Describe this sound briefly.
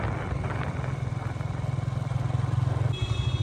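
Motorcycle engine running while riding along a road.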